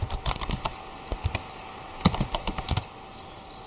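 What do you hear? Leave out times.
Computer keyboard being typed on.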